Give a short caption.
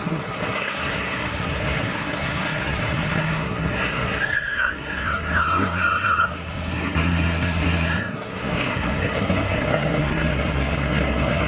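Genie GTH telehandler's diesel engine running steadily, its pitch rising and falling as the boom is worked and the machine drives off.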